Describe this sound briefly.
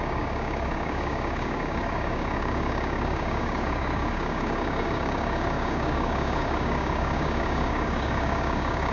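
Diesel engine of a fire rescue truck running steadily at low speed, an even hum with a faint steady whine over it.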